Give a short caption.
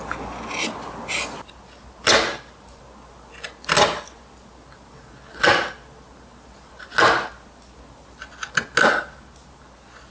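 Hand chisel paring walnut.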